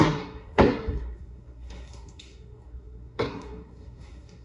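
Three sharp metallic clanks, two in quick succession and a third a few seconds later, each fading out briefly: pliers and steel chain links knocking as links are pried open to shorten a chandelier chain.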